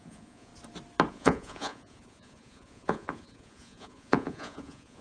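Plastic paint jars with screw-top plastic lids being handled on a wooden tabletop: a handful of separate sharp clicks and knocks with light rubbing between them.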